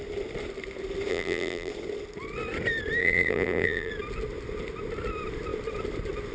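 Steady rushing noise of skis sliding fast down a groomed piste, with wind on the microphone. About halfway through, a brief high wavering whine lasts a second or so.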